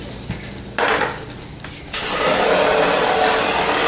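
A sharp knock about a second in, then, from about two seconds in, a radio-controlled toy car's small electric motor starts and runs steadily.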